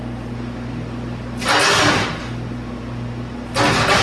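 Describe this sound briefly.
Two loud sliding scrapes in a kitchen.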